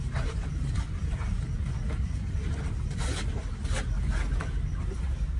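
Short splashing and scraping noises, a few seconds apart and irregular, as gloved hands and a small brush drag leaves and litter out of a clogged, flooded street drain. A steady low rumble runs underneath. The two loudest come about three seconds in and near the end.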